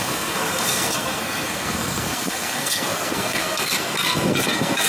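Masala egg omelette batter sizzling on a flat iron griddle, a steady frying hiss. From about three and a half seconds in, quick clicks and scrapes of a steel plate against the griddle join in and grow louder.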